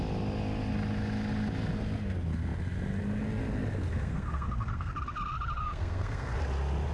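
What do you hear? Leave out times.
KTM 690 SMC-R's single-cylinder four-stroke engine running under way, its revs rising and falling repeatedly, with a few steadier stretches in between.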